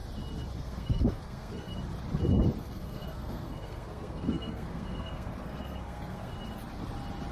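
Road traffic rumble with a vehicle's reversing alarm beeping steadily at one pitch, about two beeps a second. Two brief low thumps stand out about one and a half and two and a half seconds in, the second the louder.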